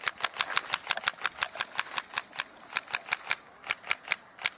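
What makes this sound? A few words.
airsoft gun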